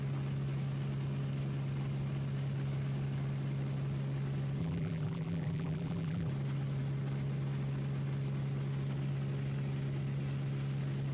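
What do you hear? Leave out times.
Fuji LM-2's 340 hp Lycoming IGSO-480 supercharged six-cylinder engine and propeller in cruise, heard from inside the cabin as a loud, steady, even drone with no change in power.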